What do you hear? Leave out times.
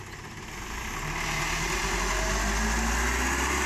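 Light diesel dump truck engine idling.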